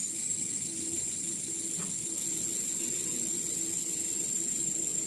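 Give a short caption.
1850 mm toilet paper and kitchen towel rewinding machine running.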